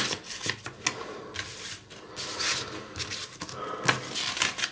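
Plastic DVD cases and a paper booklet being handled: scattered clicks and taps mixed with short rustles of paper.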